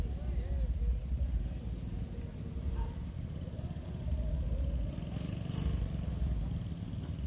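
Many small motor scooters running as a group of them rides past, engines and traffic noise under people's voices.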